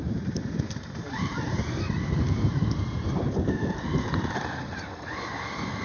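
Wind rumbling on the microphone over a vehicle running on the road, with a wavering whine that rises and falls from about half a second in.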